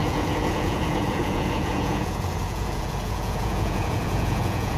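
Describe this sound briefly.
Heavy diesel engine running steadily, with slight shifts in tone now and then.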